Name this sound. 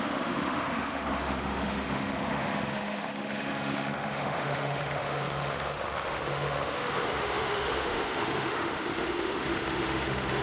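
helicopter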